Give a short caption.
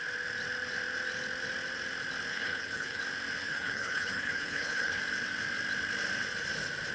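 A motorcycle cruising at a steady road speed: engine and wind noise, with a steady high-pitched whine over it. Fainter lower engine tones shift in pitch a few times.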